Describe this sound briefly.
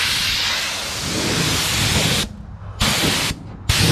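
Compressed-air blow gun blasting loose rust and debris off a rusty steel truck bed.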